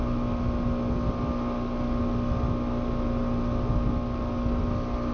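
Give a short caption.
Trane 4TWX36 two-stage heat pump outdoor unit running: a steady hum from the compressor and fan with one strong low tone.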